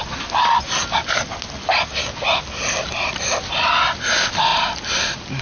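Pestle pounding and mashing wet chili and tomato in a mortar: a run of short squelching strokes, about two to three a second, the loudest about half a second in.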